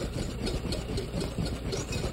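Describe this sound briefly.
A wire balloon whisk beating egg yolks and oil into mayonnaise in a bowl: a faint, steady, rapid scraping and ticking of the wires against the bowl. The emulsion is just beginning to thicken.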